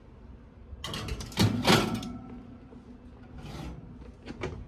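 Metal sheet pan scraping across a wire oven rack as it is slid in, a rasping slide about a second in, followed by a few lighter clicks near the end.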